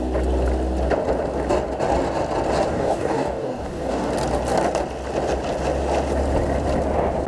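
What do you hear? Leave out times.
Pontoon boat's outboard motor running steadily while its aluminum pontoon tubes push through thin ice, with ice scraping and crunching along the hull and water rushing past.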